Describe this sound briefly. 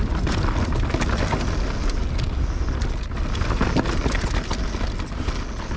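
Wind buffeting the action camera's microphone as a 2020 Norco Range VLT electric mountain bike descends at speed, its knobby tyres rolling over dry, rocky dirt. Frequent small rattles and knocks from the bike over the rough ground.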